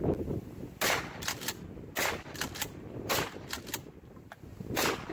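About ten sharp metallic clicks and taps, irregularly spaced, from a long gun being handled with its barrel held upright. They are no louder than the wind on the microphone, so they are handling noises, not shots.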